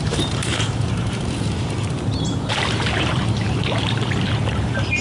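Shallow pond water splashing and sloshing as a hooked carp is drawn in and netted with a landing net, a few splashes spread over a steady low hum.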